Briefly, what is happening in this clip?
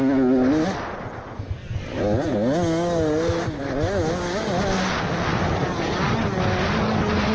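Enduro motorcycle engine heard from the rider's helmet, revving up and down repeatedly with the throttle while riding a dirt course.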